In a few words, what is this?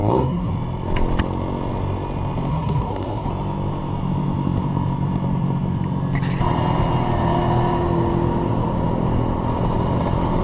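motorcycle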